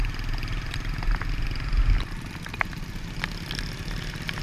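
Motorbikes riding along a wet road, heard through the camera's microphone: a low engine and wind rumble with scattered sharp clicks. The rumble eases a little past two seconds in.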